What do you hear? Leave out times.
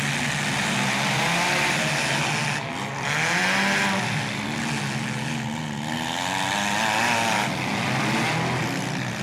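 Several demolition-derby compact cars' engines revving hard together, their pitches rising and falling over and over as the cars accelerate and ram one another.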